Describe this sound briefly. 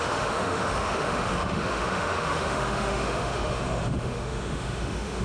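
Jet engines of an Airbus A330 on landing approach.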